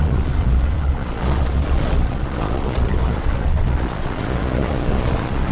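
Wind buffeting the microphone over open sea, mixed with sea water washing against a small fishing boat: a steady rushing noise, heaviest in the low rumble.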